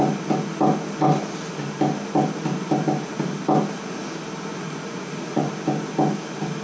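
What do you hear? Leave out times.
Fingers drumming on a wooden cutting board and countertop.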